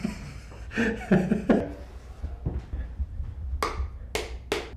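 A few brief bursts of a person's voice about a second in, then three sharp wooden taps in quick succession near the end as a wooden massage tool is handled. A steady low hum runs underneath.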